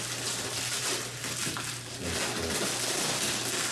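Heavy plastic wrapping around a vacuum-packed memory foam mattress crinkling and rustling as it is pulled and handled, with a sharper, louder rustle about three seconds in.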